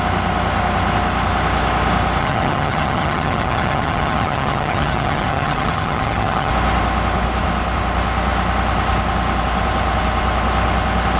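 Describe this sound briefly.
Moxy MT30S haul truck's Scania six-cylinder turbo diesel engine running steadily.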